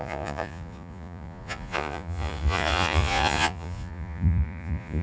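Slate roofing being worked by hand with metal tools: sharp taps and clicks of steel on slate and wood, with a louder grating scrape of slate for about a second and a half near the middle.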